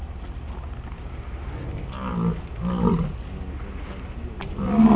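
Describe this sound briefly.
American bison bellowing.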